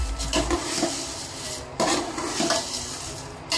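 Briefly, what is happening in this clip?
Metal spoon scraping and knocking against a large aluminium pot as vermicelli is stirred and roasted in ghee, with a light sizzle underneath. Several sharper knocks of the spoon on the pot stand out.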